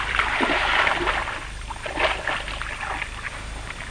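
Water splashing and sloshing as hippopotamuses move and jostle in a shallow pool, in irregular bursts over a steady low hum.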